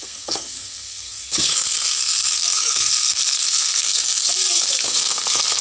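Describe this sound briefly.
Chunks of potato and ridge gourd going into hot mustard oil in a kadai. A couple of light clicks come first.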